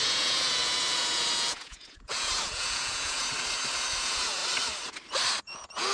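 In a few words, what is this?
power drill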